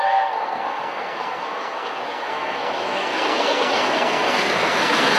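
Gresley Class A4 steam locomotive's chime whistle, a chord of several notes that stops about half a second in. It is followed by the rush of the locomotive and its train passing at speed, growing steadily louder.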